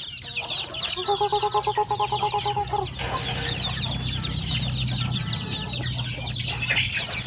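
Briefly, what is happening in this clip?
Chickens clucking and calling.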